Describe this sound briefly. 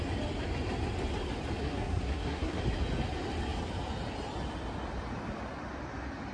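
Freight train of open-top hopper cars rolling past: a steady rumble and clatter of steel wheels on the rails.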